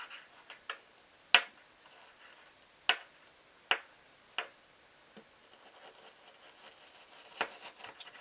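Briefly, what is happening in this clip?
Knife cutting raw chicken breast on a plastic-type cutting board: soft slicing through the meat with scattered sharp taps of the blade on the board.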